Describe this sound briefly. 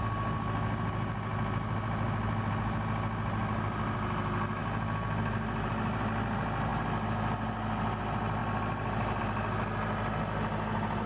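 John Deere 5520 tractor's 4.5-litre four-cylinder PowerTech diesel running steadily at low engine speed.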